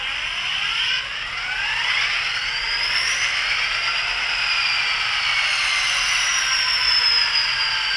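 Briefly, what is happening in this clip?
Tsunami sound decoder in an Athearn N scale Santa Fe F45/FP45 playing diesel locomotive engine sound through its tiny speaker.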